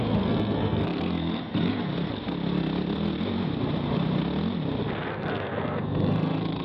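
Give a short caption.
Kawasaki KFX450R quad's freshly rebuilt single-cylinder four-stroke engine running while riding, its revs rising and falling with the throttle.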